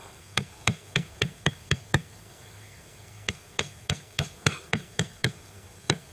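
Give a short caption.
A machete striking the top of a thin wooden stake, driving it into dirt.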